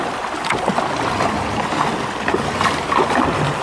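Shallow river current rippling over a riffle, with scattered short splashes and clicks from kayak paddle strokes.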